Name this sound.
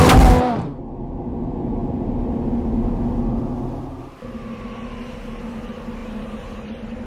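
car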